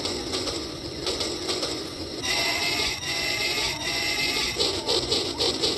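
Toy train running on its track: a mechanical whirr with rapid clicking. It gets louder about two seconds in, adding a high whine, and a quick regular pulsing sets in near the end.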